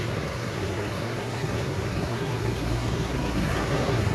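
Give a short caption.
Street traffic: a steady low engine hum.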